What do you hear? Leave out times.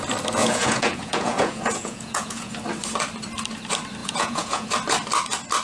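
Irregular clicks, taps and scrapes of a Heathkit grid dip meter's chassis being worked by hand out of its case.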